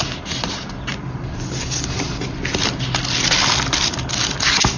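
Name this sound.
plastic wrap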